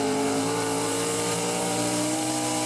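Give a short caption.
Pickup truck's engine at full throttle pulling a weight sled.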